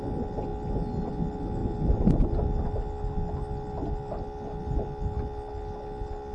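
A boat's bait-tank aerator pump whining steadily, a constant hum with several held tones, over a strong low rumbling noise, with a single sharp click about two seconds in.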